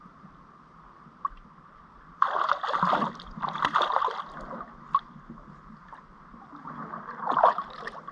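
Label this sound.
water splashing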